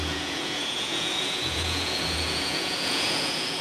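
Large wind tunnel fan starting up: a steady rush of air with a thin whine that rises slowly in pitch as the fan spins up.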